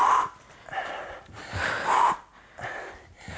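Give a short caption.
A person breathing hard with exertion during a glute-bridge exercise.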